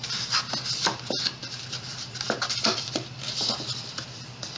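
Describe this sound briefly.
Hands folding and creasing scored yellow cardstock into a box: irregular paper rustling and crackling with a few sharper clicks as the folds are pressed.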